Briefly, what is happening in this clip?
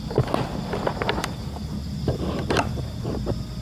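Insects trilling steadily in a high, continuous band, here and there in short pulsed runs.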